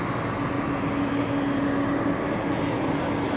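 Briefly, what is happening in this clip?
Boeing 777-200 airliner's jet engines heard from a distance during its landing roll.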